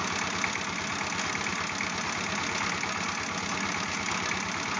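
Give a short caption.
A motor running steadily with a fast, even pulsing rhythm.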